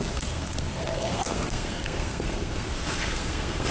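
A man quietly chewing a bite of baked savoury bread roll, soft scattered clicks from his mouth.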